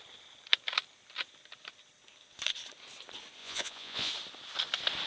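A gunshot ringing out and fading over about half a second, followed by a few sharp clicks and then soft, irregular rustling.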